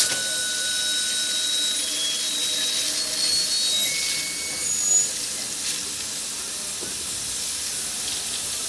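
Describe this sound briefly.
Steam hissing loudly out around the cylinders of a 1936 Henschel Preller narrow-gauge steam locomotive.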